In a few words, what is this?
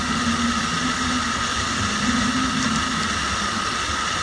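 room tone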